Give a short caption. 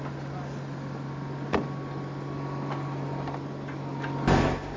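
A steady low machine hum.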